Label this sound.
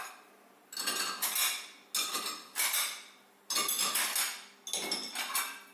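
dishes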